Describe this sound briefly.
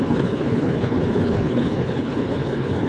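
Steady road noise inside a moving car on a wet highway: tyre hiss and engine hum.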